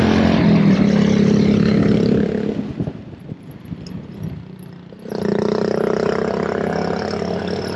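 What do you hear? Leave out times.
Motor scooter engine running while being ridden, with wind and road noise. The sound changes abruptly in level several times, and the engine's pitch rises and falls with speed.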